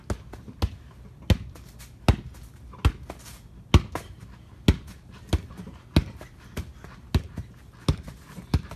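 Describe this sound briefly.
Soccer ball being juggled.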